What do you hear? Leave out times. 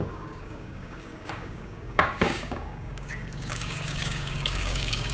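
Kitchen tap running into a plastic basin in a sink while a metal spoon is rinsed under the stream.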